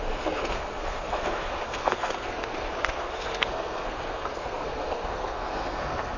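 River water running steadily, with small scattered splashes from a hooked trout being brought in at the surface.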